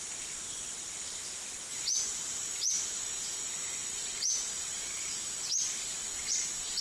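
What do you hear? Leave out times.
Outdoor natural ambience.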